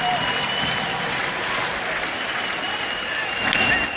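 Steady murmur of a ballpark crowd, then a single sharp crack of a wooden bat on the baseball near the end. The hitter is jammed on the pitch and bloops it toward left field.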